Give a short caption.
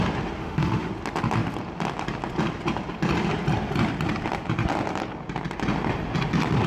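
Fireworks display: a dense, continuous barrage of bangs and crackling from pyrotechnics, without a pause.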